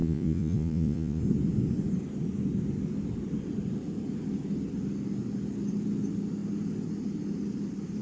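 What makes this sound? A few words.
rumble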